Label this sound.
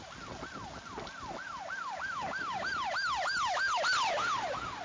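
siren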